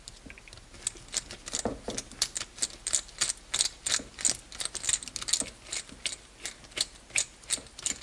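Multitool screwdriver rattling as it is worked against the model's chassis: a run of sharp clicks, about three or four a second at an uneven pace, starting about a second in.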